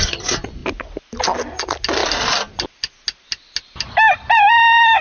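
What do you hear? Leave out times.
A small trowel scraping and smoothing wet cement in quick repeated strokes.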